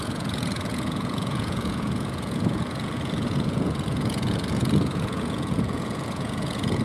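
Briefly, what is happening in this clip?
Engine of a motorised jukung outrigger fishing boat running steadily while towing, a low continuous sound.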